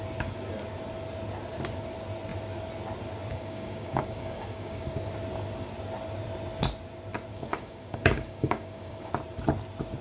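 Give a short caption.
Plastic micro servos and scissors handled on a tabletop: a few light clicks.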